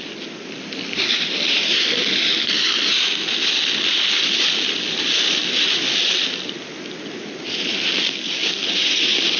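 Brown bear at close range rustling the dry leaf litter and rubbing against the trail camera, in two long stretches of scratchy crackling with a few sharp clicks.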